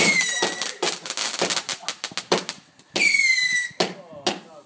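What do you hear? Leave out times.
A firework cake firing a long string of shots, each with a whistle that drops in pitch, among many bangs and crackles. The whistles come in clusters with short lulls between them.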